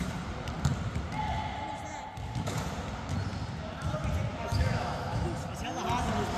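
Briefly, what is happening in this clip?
Basketballs bouncing on a hardwood gym floor: a series of irregular low thumps as several players dribble and shoot at once.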